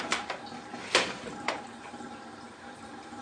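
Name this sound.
water tap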